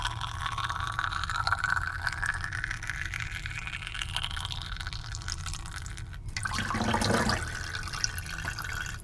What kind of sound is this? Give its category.
Sound effects > Objects / House appliances